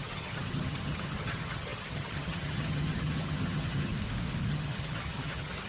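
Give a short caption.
Steady rain falling in a thunderstorm, with rolling thunder.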